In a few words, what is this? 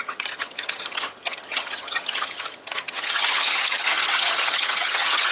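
food wrapper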